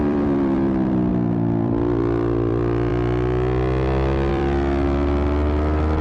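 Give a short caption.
Yamaha MT-15's single-cylinder four-stroke engine running through an aftermarket Akrapovic exhaust while ridden at speed, a loud exhaust note whose pitch rises and falls several times as the throttle is opened and rolled off.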